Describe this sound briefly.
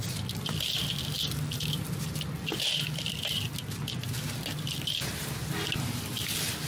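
Hands crumbling dry, dusty clay lumps in a steel basin: irregular crunches and gritty crackling as the lumps break apart, about a dozen distinct crunches. A steady low hum runs underneath.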